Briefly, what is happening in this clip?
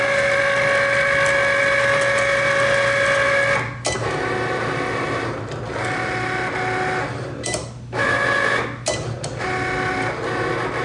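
Vinyl cutting machine cutting a design.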